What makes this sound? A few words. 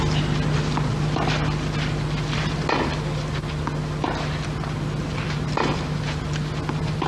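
tennis ball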